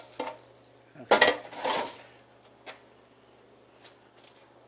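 Steel machine-shop tooling clinking as it is handled at the milling machine: two sharp, ringing metal clinks about one and a half seconds in, then a few light taps.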